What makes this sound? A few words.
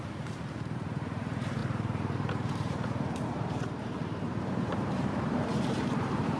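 background noise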